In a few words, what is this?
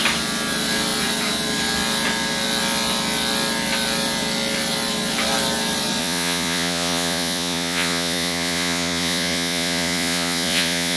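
dog clippers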